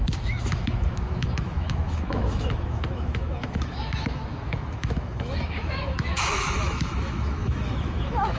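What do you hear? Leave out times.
Soccer ball being kicked and bouncing on grass: a string of irregular thuds scattered through the play, over a steady low background rumble.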